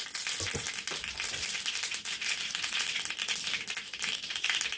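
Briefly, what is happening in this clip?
Seeds crackling in hot oil in a small iron tadka pan.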